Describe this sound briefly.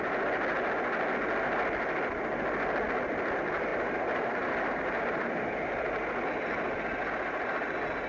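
Steam locomotive and train running at speed, a steady loud rushing rumble, on an old reel-to-reel tape recording.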